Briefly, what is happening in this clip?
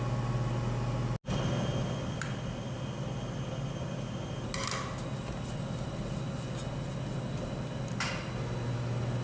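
A steady low hum of workshop machinery, with scattered clinks and taps of hand tools against metal engine parts as parts are taken off the engine.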